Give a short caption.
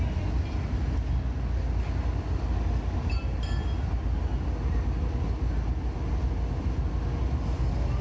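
Pakistan Railways GEU40 diesel-electric locomotive running with a steady low rumble as it moves slowly along the track.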